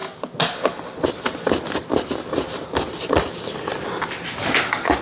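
Small screwdriver driving screws into the plastic tail mount of a foam RC jet, with irregular small clicks, taps and rustles of hands handling the foam airframe.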